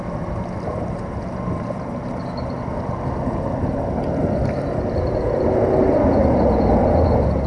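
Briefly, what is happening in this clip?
Wind buffeting the camera microphone.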